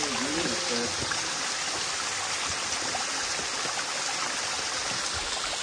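Small waterfall pouring down a rock face onto rocks: a steady rush of falling water.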